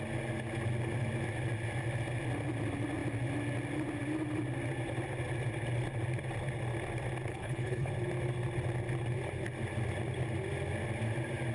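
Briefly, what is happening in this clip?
Legends race car's Yamaha four-cylinder motorcycle engine running hard and loud, heard from inside the cockpit. The engine note stays steady, rising and dipping slightly now and then.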